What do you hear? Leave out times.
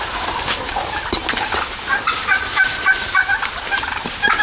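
Wild turkeys in a flock calling: scattered short calls.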